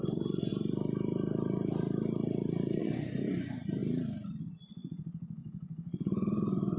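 KTM motorcycle's single-cylinder engine running at low speed with the rider on the throttle. It eases off about four seconds in, then is opened up briefly for a second near the end.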